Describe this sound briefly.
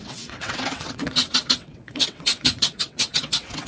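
Cleaning cloth rubbed over a hard kitchen surface by rubber-gloved hands.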